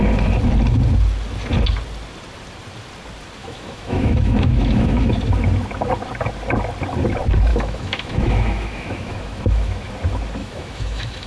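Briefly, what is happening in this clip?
Canoe being poled up a shallow, rocky riffle: the pole knocks against stones on the riverbed over rushing water.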